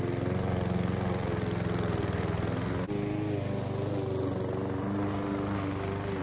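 PowerSmart 170cc single-cylinder gas lawn mower engine running steadily while cutting grass.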